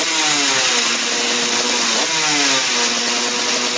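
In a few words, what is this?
kart engine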